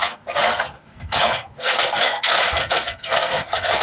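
A quick series of short rasping strokes, about two a second, from hand work at the bottom of a window frame while a new window is fitted.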